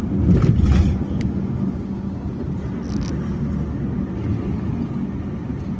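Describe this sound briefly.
Car cabin road noise while driving: a steady low rumble of tyres and engine.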